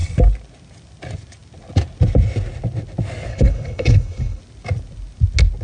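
Paper and cut milk-carton triangles being handled and slid about on a wooden tabletop, with soft rustling and half a dozen short knocks and thumps as things are set down.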